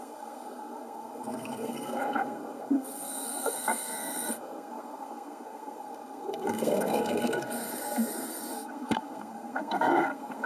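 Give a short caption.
Scuba diver breathing through a regulator underwater.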